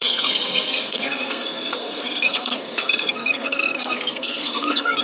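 Papery garlic skins crackling and rustling as fingers peel crushed garlic cloves, with scattered small clicks and faint squeaks. The sound cuts out briefly right at the start.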